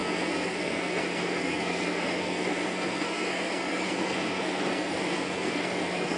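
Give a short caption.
Fendt 718 tractor engine running steadily under load, driving a PTO-powered slurry mixer at working speed, with a steady whine over the engine note.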